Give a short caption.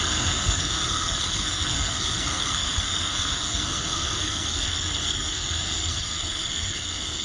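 Steady rushing hiss of a zipline ride: wind buffeting the action camera's microphone and the trolley running along the cable, with a low rumble underneath.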